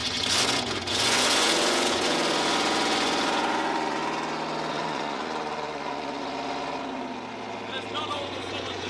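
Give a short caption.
Land Rover Discovery 1's 3.9-litre V8 cranking and catching after about two and a half months parked, revved several times with the pitch rising and falling.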